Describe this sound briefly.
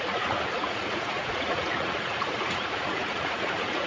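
Steady rushing of a small river's flowing water.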